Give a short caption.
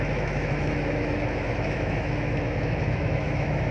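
Sand barge's diesel engine idling, a steady low hum that holds an even pitch throughout.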